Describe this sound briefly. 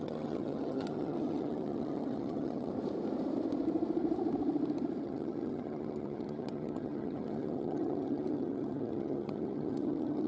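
Buzzing drone of a guangan.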